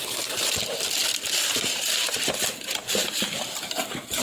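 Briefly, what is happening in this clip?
Paper packaging crinkling and rustling as a gift is pulled out of its box.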